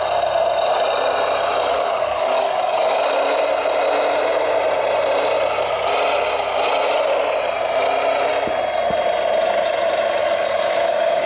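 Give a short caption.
Radio-controlled hydraulic wheel loader running with a boulder on its forks, its motor and hydraulic pump giving a steady whine.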